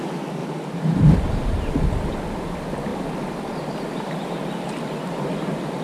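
Steady rush of a shallow river's flowing water, with a dull low thump about half a second in.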